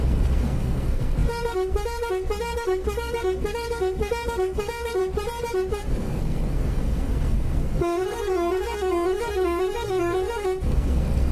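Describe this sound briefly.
Bus's multi-tone air horn sounded in three long blasts, each warbling rapidly back and forth between two pitches, over a steady low engine rumble.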